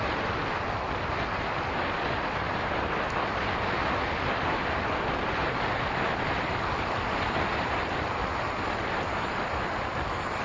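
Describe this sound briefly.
Steady rush of wind and road noise while riding a bicycle, with wind buffeting the microphone.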